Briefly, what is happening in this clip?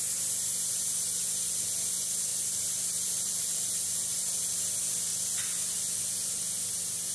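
Steady hiss of air with a low steady hum beneath, from a robotic-arm large-format 3D printer's extruder head running; the hiss eases slightly about half way.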